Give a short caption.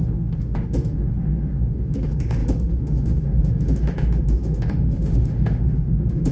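Typing on a computer keyboard: irregular runs of keystroke clicks with short pauses, over a steady low hum.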